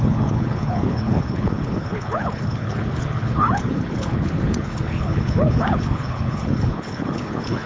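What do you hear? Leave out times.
Small terriers barking and yipping in short, scattered calls, with people talking in the background.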